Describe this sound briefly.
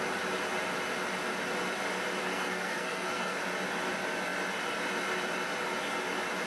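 Vertical milling machine's spindle running steadily, a whine of many steady tones, while a tap drill for a 3 mm thread is fed into an aluminium plate.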